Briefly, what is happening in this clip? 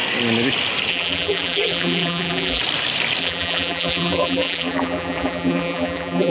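Fish frying in hot oil in a small pan over a wood fire.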